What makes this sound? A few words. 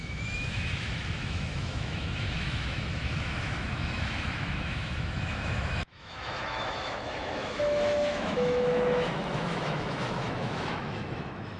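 aircraft engine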